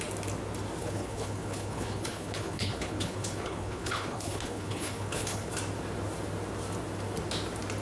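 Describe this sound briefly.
Thermomix spatula scraping and knocking inside the stainless-steel mixing bowl as thick bolognese mince is scooped out, with wet squelches and light metallic clicks, over a steady low hum.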